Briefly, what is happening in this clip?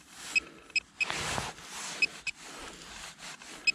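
Handheld metal-detecting pinpointer beeping as it is passed over dug soil: a short steady tone.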